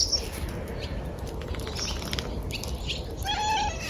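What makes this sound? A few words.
cat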